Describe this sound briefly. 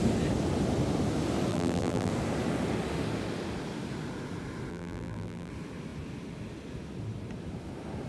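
Ocean surf breaking on a sandy beach: waves crash and wash up the shore as a steady rush.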